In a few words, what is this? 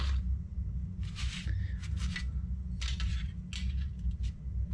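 plastic bag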